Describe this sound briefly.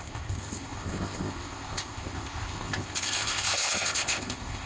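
Tie-down chains and a chain binder clanking and rattling as they are unhooked from the front of a pickup on a flatbed trailer. A truck engine idles steadily underneath.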